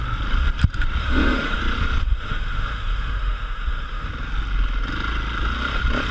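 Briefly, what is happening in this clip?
Enduro motorcycle engine running as it is ridden through scrub, revving up in bursts several times, heard close up from the bike. Brush and branches scrape against the bike, and parts clatter over the rough ground.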